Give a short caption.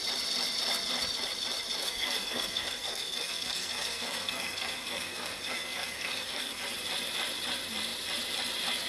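A turning gouge cuts the outside of a large wooden vessel spinning on a lathe, giving a continuous rasping hiss.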